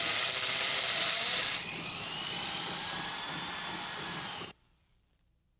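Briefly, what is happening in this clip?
Electric rotary hammer drill hammer-drilling an anchor-bolt hole into concrete with a loud, steady din.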